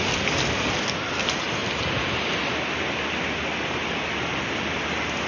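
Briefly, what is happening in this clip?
Steady hiss of ocean surf washing over the beach.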